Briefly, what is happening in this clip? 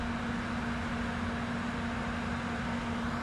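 Caterpillar 320-series excavator's diesel engine running under digging load, steady.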